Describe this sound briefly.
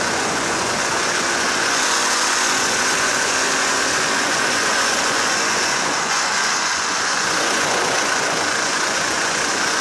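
Go-kart engine at racing revs, recorded onboard.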